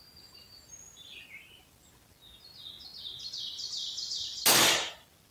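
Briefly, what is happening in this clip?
Birds chirping, with a quick run of chirps building up.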